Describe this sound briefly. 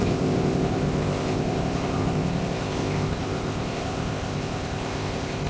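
Supreme S220 wake boat's inboard engine running at a steady speed under load while towing a wakeboarder, a constant hum that holds one pitch throughout.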